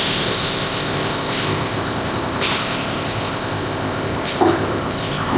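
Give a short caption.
JWZ-BM 12D blow molding machine running with a steady mechanical hum and a few sharp clunks.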